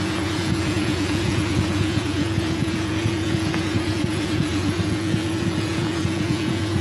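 Background noise of an old film soundtrack: a steady hum with a tone that wavers now and then, under faint hiss and frequent small crackles and pops.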